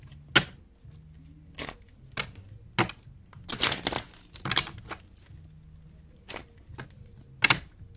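Tarot cards being shuffled and handled: several sharp snaps and short bursts of rustling, with the longest rustle near the end.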